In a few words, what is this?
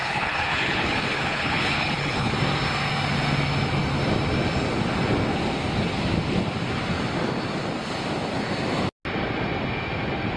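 jet engine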